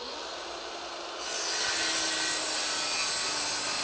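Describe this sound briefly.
Handheld cordless circular saw making two cuts through a timber stair string.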